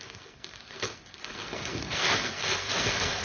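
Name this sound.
wrapping paper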